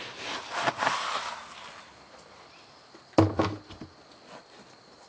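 Dry chick feed rustling and hissing as a hand scoops it out of a plastic barrel with a plastic scoop for about two seconds. About three and a half seconds in comes a hollow plastic knock, then only faint ticks.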